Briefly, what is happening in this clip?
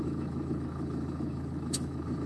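Steady low rumble of a small waterfall and stream.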